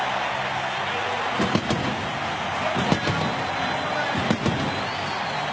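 Steady stadium crowd noise as heard in a football TV broadcast, the home crowd cheering a touchdown, with a few sharp knocks about one and a half, three and four and a half seconds in.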